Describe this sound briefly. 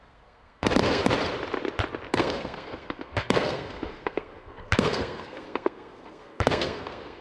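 Argento Opal 30 mm 13-shot firework cake firing.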